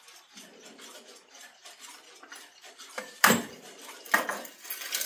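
Handling a small twin-bell alarm clock: fairly quiet at first, then a few sharp knocks and clicks in the second half as the clock is worked and set down.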